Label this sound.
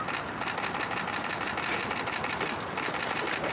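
camera shutter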